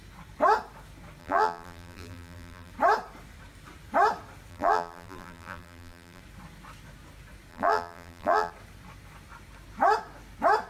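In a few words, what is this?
dog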